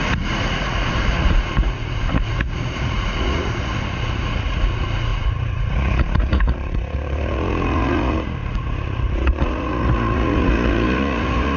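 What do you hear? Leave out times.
Motocross dirt bike engine being ridden hard, revving up and dropping back over and over as the throttle opens and closes. Heard from the rider's helmet camera, with a few sharp knocks along the way.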